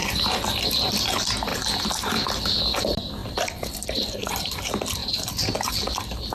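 A dog chewing food close to the microphone: irregular wet clicks and crunches, with a sharper bite about three and a half seconds in as it takes a piece from a hand.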